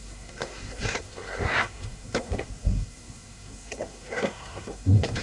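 Handling noise of a toy car: irregular clicks and scraping rustles with a few dull knocks, the loudest about four and a half seconds in.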